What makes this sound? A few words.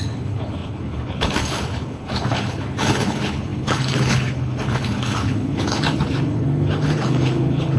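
mortar and pestle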